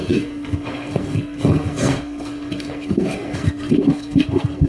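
Irregular knocks and metallic clinks as an ATV tire and new inner tube are pushed and worked by hand onto a two-piece metal rim, over a steady low hum.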